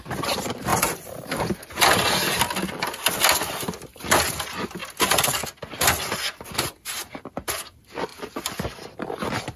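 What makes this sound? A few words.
footsteps in snow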